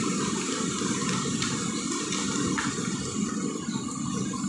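Steady, even rushing noise, with a few faint clicks about one and a half and two and a half seconds in as glue and red colouring are stirred in a plastic cup.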